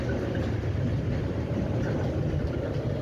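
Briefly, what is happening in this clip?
Freight train of double-deck car-carrier wagons rolling past close by: a steady rumble of steel wheels on the rails.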